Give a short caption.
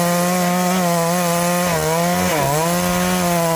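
Stihl two-stroke chainsaw running at high revs while cutting rain-tree wood, its pitch wavering as the chain loads in the cut.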